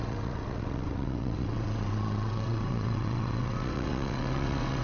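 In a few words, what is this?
ATV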